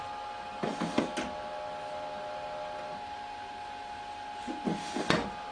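Knocks and clicks of a Hitachi U-2000 spectrophotometer's sample-compartment lid and a plexiglass sample being handled as the sample is taken out. There is a click near the start, a cluster of knocks a little after half a second in, and the loudest knocks about five seconds in, over a steady hum.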